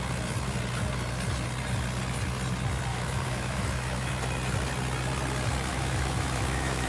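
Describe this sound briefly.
Mahindra 475 tractor's four-cylinder diesel engine running steadily while pulling a fully loaded trolley, a low, even drone.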